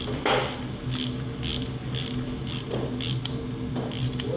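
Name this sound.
mechanism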